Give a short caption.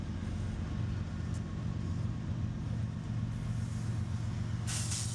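Diesel-hauled double-stack intermodal freight train approaching and rumbling past.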